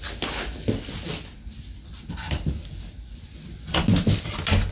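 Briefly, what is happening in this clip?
Irregular clicks, knocks and thunks from a door worked with a 3D-printed foot-pedal opener, whose pedal pulls a cord that turns the doorknob and frees the latch.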